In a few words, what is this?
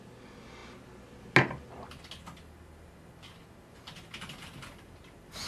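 mug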